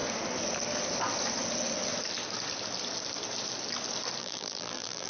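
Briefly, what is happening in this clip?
Grilled intestines (gopchang and daechang) sizzling in their fat on a tabletop grill pan: a steady hiss with scattered small crackles.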